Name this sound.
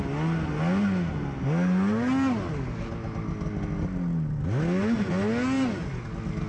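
snowmobile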